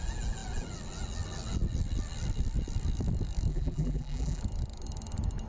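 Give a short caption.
Spinning reel being worked, its gears and clicking mechanism rattling.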